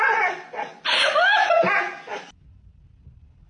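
A dog vocalizing in a run of short pitched calls, each rising and falling in pitch, that stops a little before two and a half seconds in.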